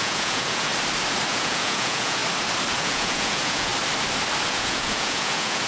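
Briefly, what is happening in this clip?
Steady rush of a waterfall pouring down onto rocks.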